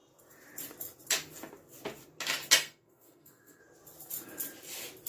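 A hand patting and pressing soft semolina barfi mixture flat on a ceramic plate: soft pats and rubbing, with several short, sharp clinks.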